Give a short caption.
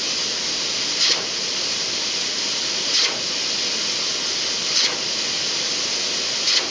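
Compressed air hissing from a hand-held nozzle, blowing the levitating superconductor train around its magnetic track.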